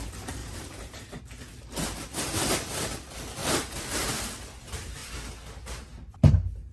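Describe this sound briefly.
Plastic packaging bags rustling and crinkling as monitor stand parts are pulled out of them. Several sharp knocks and clunks follow as the metal stand pieces are handled and set down on a wooden desk.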